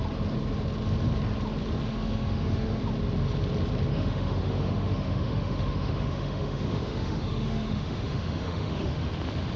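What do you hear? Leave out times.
Car driving slowly through a rain-soaked, flooded street, heard from inside the cabin.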